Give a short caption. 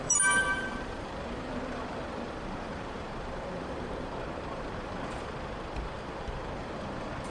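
Steady background noise of a parking lot with vehicles around.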